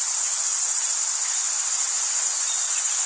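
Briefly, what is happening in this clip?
Forest insects chirring.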